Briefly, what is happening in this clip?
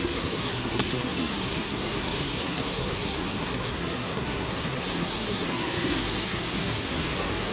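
Steady rush of churning, foaming canal water below.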